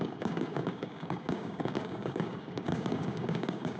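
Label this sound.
fireworks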